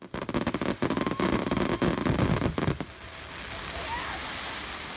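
Fireworks crackling: a dense run of rapid pops and cracks for about three seconds, then a steadier, quieter hiss.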